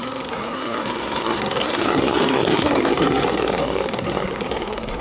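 Saito FG-73R5 five-cylinder four-stroke gasoline radial engine of a large radio-controlled Zero model running in a flypast. It grows louder to a peak about halfway through, and its note drops as the plane passes.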